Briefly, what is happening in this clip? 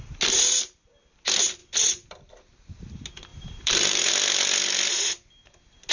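A DeWalt cordless drill fitted with a socket runs in short bursts, backing out the oil pan bolts on a small-block Chevy 350.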